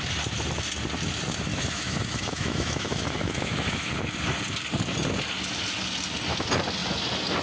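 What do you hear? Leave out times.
Maschio Tornado 310 flail mulcher, pulled by a tractor, shredding harvested maize stalks: a steady rushing din of the spinning rotor and chopped stalks over the tractor's engine.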